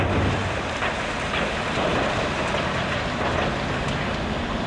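Blasted rock pouring from a wheel loader's side dump bucket into a steel dump truck body: a loud crash of rock at the start, then scattered knocks and clatter of stones. Underneath runs the steady sound of the Volvo L260H's diesel engine.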